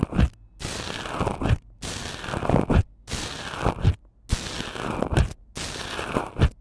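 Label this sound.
slime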